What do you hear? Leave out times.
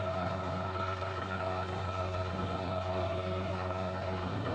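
Yamaha 6 hp two-stroke outboard motor running steadily, its leg in a drum of water.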